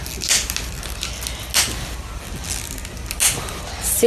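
Three sharp snaps, about a second and a half apart, from the wrapping of a toy surprise ball being unwrapped by hand. A voice starts near the end.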